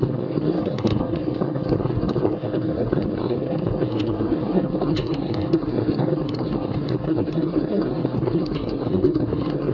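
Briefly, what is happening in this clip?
Wind rushing over a bike-mounted action camera and road-bike tyres rolling on a concrete road at racing speed, a steady hum with scattered clicks and knocks throughout.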